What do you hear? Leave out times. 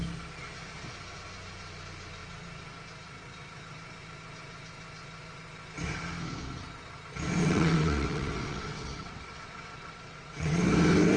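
Subaru Impreza 2.0D's turbodiesel flat-four boxer engine, breathing through a Remus aftermarket exhaust, starting with a brief flare and settling to idle.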